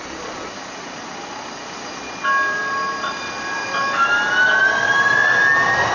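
Electric streetcar's traction motors whining as it moves off, over steady road noise. A pair of steady tones comes in about halfway through, and a whine then climbs slowly and evenly in pitch toward the end.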